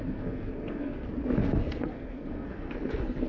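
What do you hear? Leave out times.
Mountain bike riding fast down a dirt singletrack: steady tyre and frame rattle.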